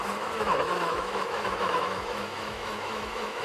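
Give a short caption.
Personal bullet-style blender running at full speed, pureeing a whole peach, garlic, chipotle peppers and herbs into a sauce. It starts abruptly.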